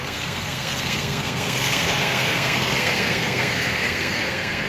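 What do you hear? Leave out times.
A vehicle passing on a wet, slushy road.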